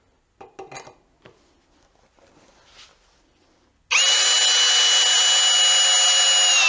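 Ridgid Max Output cordless hammer drill driving a screw into wood in its low speed setting (speed one): a steady motor whine that starts about four seconds in, runs for about three seconds and cuts off. Light knocks and handling of the drill come before it.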